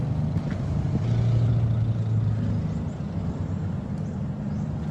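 Steady low drone of a motorized fishing boat's engine out at sea, swelling a little between about one and three seconds in. A single sharp knock near the end.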